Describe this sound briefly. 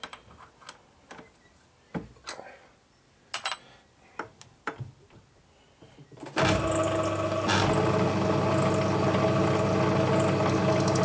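Myford Super 7 lathe: a few scattered clicks and knocks as the tooling is set.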